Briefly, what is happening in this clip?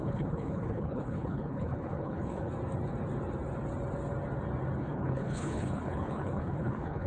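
Steady road and engine noise inside a moving car's cabin, a low rumble with a faint hum.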